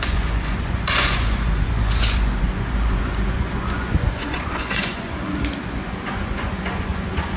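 Construction-kit parts (perforated plates, strips and brackets) being handled and fitted together: scattered clicks, light knocks and a few brief rustles, over a steady low hum.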